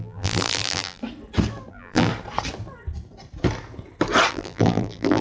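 Cardboard trading-card boxes and cards being handled on a table: a few sharp thumps with rustling and sliding in between.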